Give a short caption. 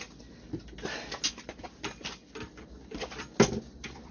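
Irregular knocks, taps and rustles of a freshly caught needlefish being handled and unhooked in a small boat.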